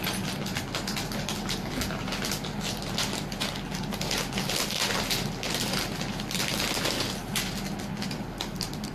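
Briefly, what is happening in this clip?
Handling noise from jewellery pieces being moved and set out.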